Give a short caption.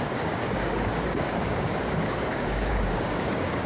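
River water rushing steadily over a shallow ford.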